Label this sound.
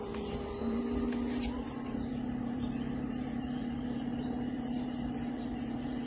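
boat motor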